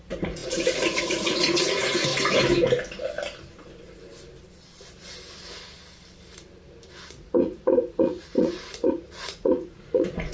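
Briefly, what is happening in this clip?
Bathroom tap running in two stretches, the shaving razor rinsed under it, with a quick run of about eight short knocks between the rinses.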